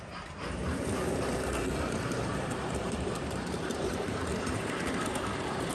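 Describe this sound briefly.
OO gauge model steam locomotive running on the layout, with a steady rhythmic chuffing beat.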